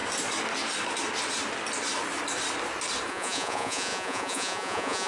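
Irregular metallic clicks and clinks of a spanner turning and seating bolts and nuts on a trike's steel frame as they are tightened.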